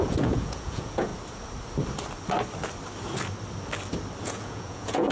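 Footsteps crunching on loose gravel, one short crunch every half second to second, with a louder crunch near the end.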